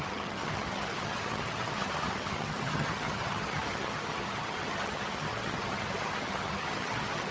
大仁街, Tamsui District - Thunderstorm coming
Thunderstorm coming
Zoom H2n Spatial audio
New Taipei City, Taiwan